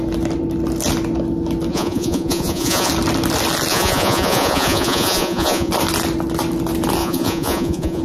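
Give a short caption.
Crinkly plastic bouquet wrapping rustling and crumpling in repeated bursts as a bunch of roses is unwrapped.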